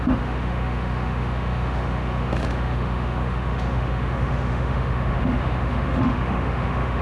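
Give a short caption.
Approaching CSX freight train's diesel locomotives.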